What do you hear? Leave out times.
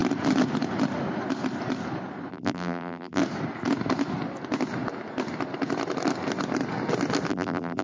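Fireworks display.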